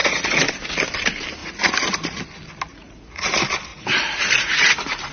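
Brown paper bag rustling and crinkling in the hand as a banana is handled. It crackles irregularly, loudest at first, eases off about two and a half seconds in, then picks up again.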